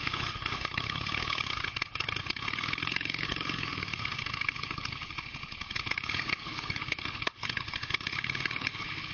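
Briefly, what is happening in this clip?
Engine of an early vintage motorcycle running at low speed, heard from on board, its note rising and falling a little with the throttle.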